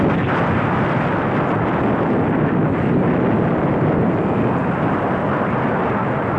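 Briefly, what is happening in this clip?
Steady loud rush of wind on the microphone mixed with the running noise of a moving vehicle travelling along a wet road.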